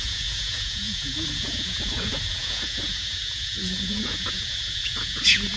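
Steady high-pitched drone of insects with low rumble beneath it. A short, sharp high squeak comes about five seconds in and is the loudest sound.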